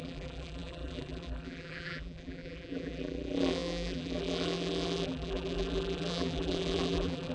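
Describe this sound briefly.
Four-stroke single-cylinder dirt bike engine under way on a trail, revving up and down as the rider works the throttle and gears.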